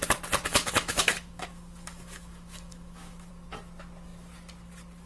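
A deck of tarot cards being shuffled, a quick run of crisp card clicks that stops about a second in, followed by a few soft taps of cards over a steady low hum.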